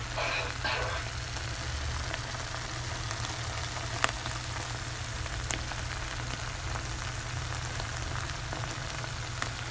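Tuna sisig with an egg on top frying in a pan: a steady sizzle with sharp pops now and then. It stops abruptly near the end.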